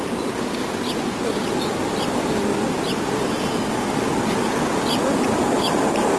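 Outdoor ambience: short high bird chirps repeating every half second to a second over a steady background rush, which swells a little near the end.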